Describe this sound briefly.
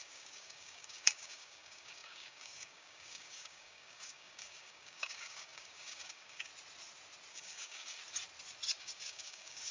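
A sheet of origami paper rustling and crackling as it is folded and creased by hand: faint, with short sharp crackles at irregular moments.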